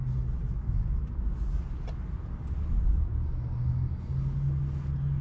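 Car interior noise while driving: a steady low engine and road rumble with a low hum that strengthens slightly in the second half.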